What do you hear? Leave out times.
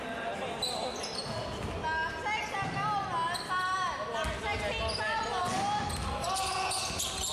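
Basketball game sounds in a large, echoing sports hall: the ball being bounced and dribbled on the wooden court, with players' voices calling out over it.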